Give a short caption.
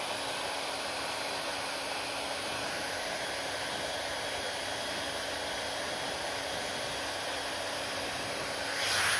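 Panasonic hair dryer running steadily: a continuous rush of blown air over a low motor hum.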